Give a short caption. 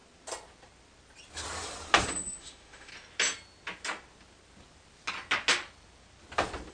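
A string of knocks and clicks as dishes, cutlery and cupboard doors are handled in a kitchen.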